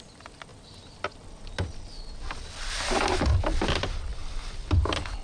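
Handling noise in a kayak: scattered clicks and knocks, then a rushing scuffle about three seconds in with two heavy thumps, one soon after and one near the end, over a low rumble that builds partway through. A short bird chirp sounds about two seconds in.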